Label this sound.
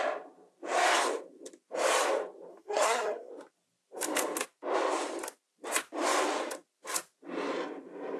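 magnetic balls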